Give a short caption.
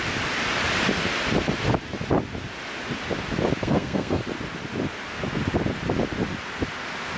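Storm wind rushing through conifer treetops, with gusts buffeting the microphone irregularly.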